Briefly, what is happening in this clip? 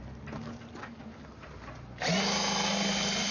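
Cordless drill driving a Mannesmann 446 drill-powered water pump. After a few faint handling clicks.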